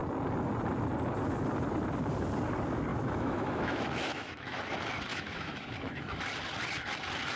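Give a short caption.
Motorcycle riding along a road, heard from the rider's own camera.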